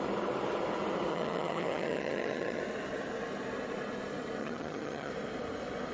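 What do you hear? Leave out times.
Propane-fired Stirling engine, with its small water pump and DC generator, running at speed with a steady mechanical whirr.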